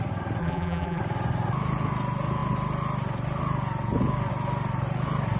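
Small motorcycle engine running steadily at low speed on a rough dirt track, with a short knock about four seconds in.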